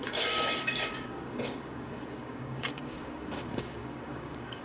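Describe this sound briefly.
Handfuls of wet, soaked chana dal dropped and pressed into a steel mixer-grinder jar.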